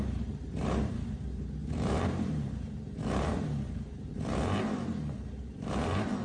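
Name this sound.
motorcycle exhaust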